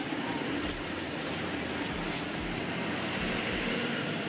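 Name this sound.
traffic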